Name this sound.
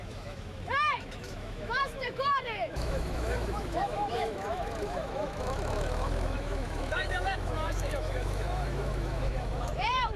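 skidder engine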